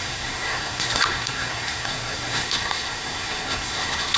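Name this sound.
clicks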